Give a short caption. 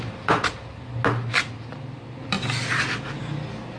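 Chef's knife chopping green bell pepper on a plastic cutting board.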